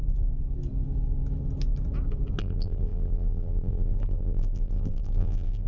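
Cabin sound of a double-decker bus running at speed on an expressway: steady low engine and road rumble, with scattered light clicks and rattles from the bodywork and fittings.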